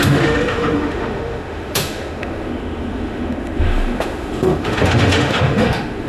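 A sliding closet door runs along its track and knocks against its stop. Then comes a single click, and a cluster of lighter knocks and clicks near the end.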